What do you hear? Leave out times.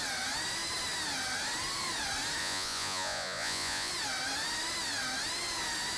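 Small FPV quadcopter's electric motors and propellers whining, the pitch wavering up and down with throttle as it flies.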